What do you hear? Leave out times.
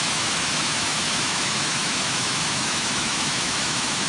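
Water rushing over a small stepped weir in a stream.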